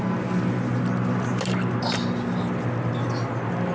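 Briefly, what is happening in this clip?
Handling noise as titanium heat wrap is wound around a motorcycle exhaust pipe.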